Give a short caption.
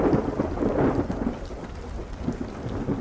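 Recorded rain falling steadily.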